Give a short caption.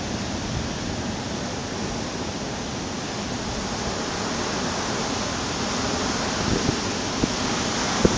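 Ocean surf breaking and washing up a sandy beach.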